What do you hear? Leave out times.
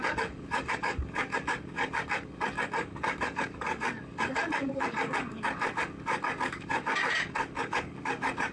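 Coconut being grated on a kudkuran, a wooden bench grater with a serrated metal blade.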